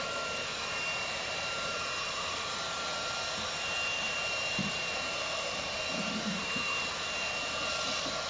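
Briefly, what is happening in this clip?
K9 Reliance cordless stick vacuum running steadily, with a high motor whine over a rush of air, as its crevice nozzle is drawn along a door threshold.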